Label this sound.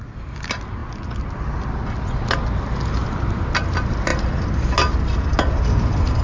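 wind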